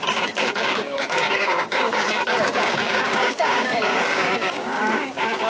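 Captive fishing cormorants calling from their bamboo baskets, over people talking, with a few sharp knocks as the baskets are handled.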